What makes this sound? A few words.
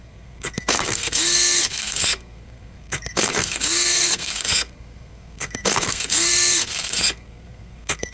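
camera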